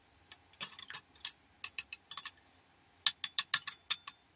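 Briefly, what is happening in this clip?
Metal palette knife scraping and smearing thick acrylic paint across a stretched canvas, in repeated strokes.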